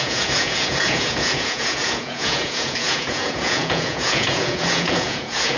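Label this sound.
scraping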